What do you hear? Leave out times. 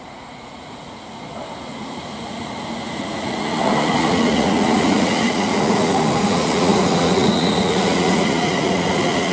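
London Northwestern Class 350 Desiro electric multiple unit arriving at the platform.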